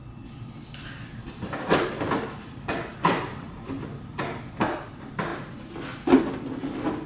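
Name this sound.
pouring water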